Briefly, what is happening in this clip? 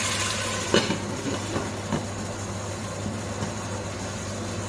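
Chicken sizzling as it sautés in a pot.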